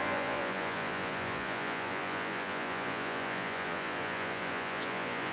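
Steady, even hiss of indoor background noise with no distinct event in it.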